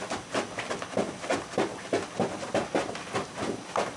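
Footfalls of a dancer's Converse sneakers stepping and kicking on a carpeted floor while skanking: a quick, even run of soft knocks at about four a second.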